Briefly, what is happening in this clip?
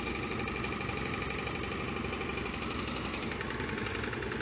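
A city transit bus's engine running loudly as the bus pulls away from the curb, mixed with a steady, rapid mechanical clatter from nearby street work.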